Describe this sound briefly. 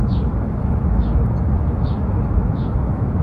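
A small bird calling.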